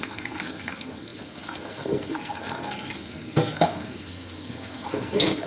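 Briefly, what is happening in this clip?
Vestel drip coffee maker running a water-only rinse cycle: hot water trickling and dripping into the glass carafe as it fills.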